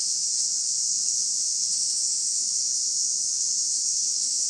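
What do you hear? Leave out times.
Loud, steady, high-pitched insect chorus that goes on without a break.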